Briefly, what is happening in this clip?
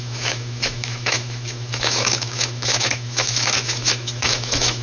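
Paper drawings being torn up and crumpled by hand.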